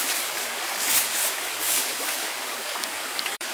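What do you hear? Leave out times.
A stream flowing steadily, a constant rush of running water.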